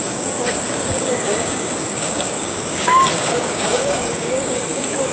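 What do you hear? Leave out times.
Steady, high-pitched drone of insects.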